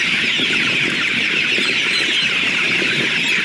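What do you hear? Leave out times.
A large flock of young chickens cheeping continuously, a dense high-pitched chorus of chirps.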